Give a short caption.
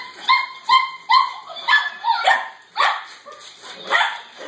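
Cavalier King Charles Spaniel puppies barking and yipping in quick, short calls while they wrestle a plush toy.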